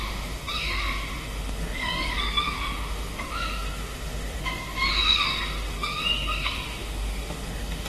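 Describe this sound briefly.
Peregrine falcons calling faintly in the nest box during a feeding.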